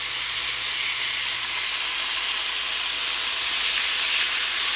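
Flour-coated walleye pieces frying in hot oil in a pan, a steady sizzle.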